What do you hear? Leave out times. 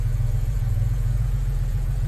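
An engine idling: a steady low rumble that swells and eases slowly.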